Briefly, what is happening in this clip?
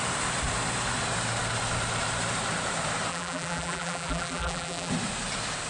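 Ashok Leyland tipper truck's diesel engine running steadily while its hydraulic ram holds the bed up and the load of gravel slides out.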